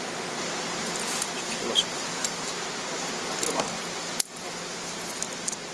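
Steady hiss of background noise with a few faint clicks and rustles from fishing line, beads and a plastic mesh bait basket being handled. About two-thirds of the way through the hiss drops out for an instant and comes back a little quieter.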